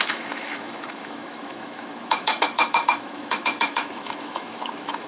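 Metal measuring spoon clinking against a glass mason jar, a quick run of about a dozen sharp, ringing clinks from about two to four seconds in, with a few fainter taps after.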